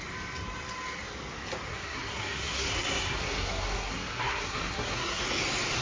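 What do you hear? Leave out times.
Road traffic on a busy city street: engines and tyres of cars and trucks running steadily, swelling now and then as vehicles pass close.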